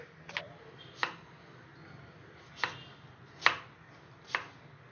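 Kitchen knife chopping zucchini on a wooden cutting board: five sharp knocks of the blade striking the board, unevenly spaced, over a faint steady low hum.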